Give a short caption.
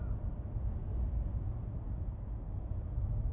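Outdoor city ambience: a steady low rumble from the street and open air.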